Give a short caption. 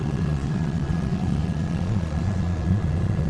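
Steady low rumble of a car's engine and tyres on the road, heard from inside the moving car's cabin.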